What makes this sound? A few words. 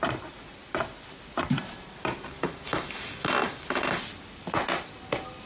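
clicks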